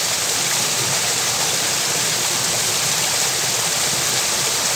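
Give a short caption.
Steady rush of water flowing along a small irrigation channel.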